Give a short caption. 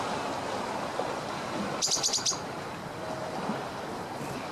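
Birds calling over a low wash of sea waves: first a quick run of about nine repeated notes.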